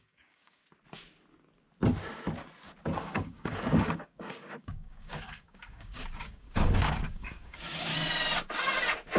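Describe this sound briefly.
Cordless drill driving screws into wooden boards.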